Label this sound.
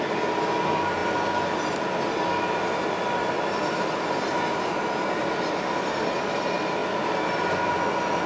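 lathe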